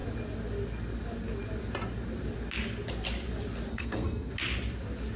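An English billiards shot: the cue tip taps the yellow cue ball, then the ivory-hard resin balls click sharply against each other as they collide. There is a faint tap about one and a half seconds in, then four sharp clicks over the next two seconds, the loudest about two and a half and four and a half seconds in.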